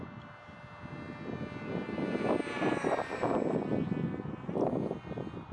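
RC flying wing's electric motor and propeller whining as the plane passes overhead at half throttle. The pitch slides down from about one and a half seconds in as it moves away, and a rushing noise swells at the same time.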